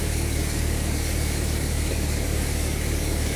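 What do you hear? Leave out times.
A small tractor's engine running steadily while powering a Malwa tokari thresher, its low hum under the thresher's continuous rushing noise.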